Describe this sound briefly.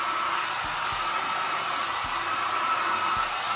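Hand-held hair dryer running on its high setting, a steady rush of air with a high whine, blowing wet acrylic paint outward into a bloom.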